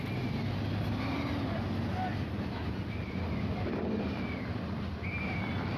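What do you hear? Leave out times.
Diesel engine of a Sinotruk HOWO crane truck running steadily as it pulls a lowbed trailer past, a dense low rumble.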